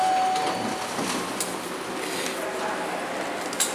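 Traction elevator's stainless-steel doors sliding open, starting with a short steady beep in the first second, then a steady mechanical hum from the door operator.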